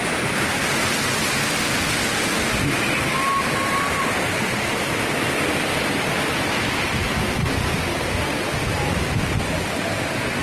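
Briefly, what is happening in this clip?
Waterfall pouring onto rocks and a shallow pool.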